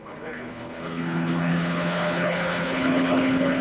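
Cold-water pipe humming with a loud, steady drone while water is being tapped. It swells about a second in, and a second, higher tone joins near the end; the owner blames the water line and means to have it replaced.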